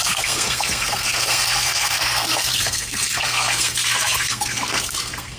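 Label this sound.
water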